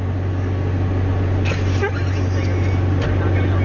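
Car engine idling, a steady low hum heard from inside the cabin, with a faint voice briefly about two seconds in.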